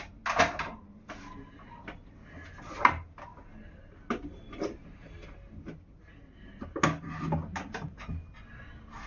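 Irregular clicks, taps and knocks of kitchen things being handled and set down on a counter, a dozen or so short hits with the sharpest about a third of the way in.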